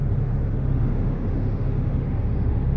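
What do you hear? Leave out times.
Steady low hum inside the cabin of a Kia Optima with the car switched on and running.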